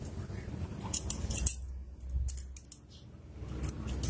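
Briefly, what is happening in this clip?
Light metallic clicks and clinks of a brass main jet and small carburetor parts being handled and pushed into a TS125 carburetor body by hand, several scattered taps over low handling bumps.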